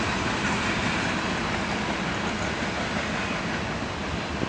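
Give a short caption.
Covered hopper cars of a CN potash freight train rolling by: a steady rumble of steel wheels on the rails, with occasional clanks and knocks.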